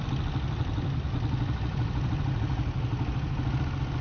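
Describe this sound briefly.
Motorcycle engine running at a steady cruise under way through town traffic, with road and wind noise.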